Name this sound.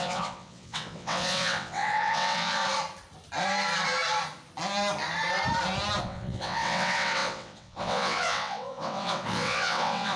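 goose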